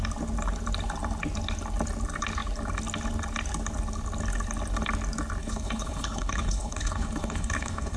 fallen branch of a tree in a spreinghead as heard through contact microphones